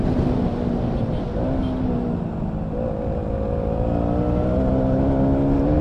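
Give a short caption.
KTM Duke 200 single-cylinder engine with an aftermarket Akrapovic exhaust, heard onboard while riding, revving up and down through the gears.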